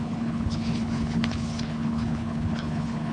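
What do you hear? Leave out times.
A few short paper rustles and soft clicks of book pages being handled and turned.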